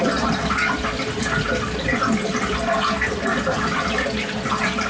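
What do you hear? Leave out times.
Aquarium water circulating: a steady splashing, trickling stream of water with a constant low hum underneath.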